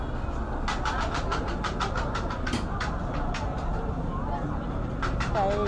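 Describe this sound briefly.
Busy outdoor market crowd ambience: background chatter over a steady low rumble, with quick runs of sharp clicks and clatter.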